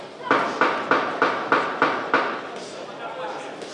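Boxing ring bell struck seven times in quick succession, about three strikes a second, each strike ringing briefly, over a murmur of voices in a hall.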